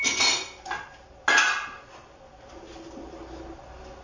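Hard scraping and clinking of a tool against a tin of polyester body filler (massa plástica) and a ceramic tile, as a portion of filler is scooped out for mixing: a cluster of scrapes in the first second, one more about one and a half seconds in, then quieter.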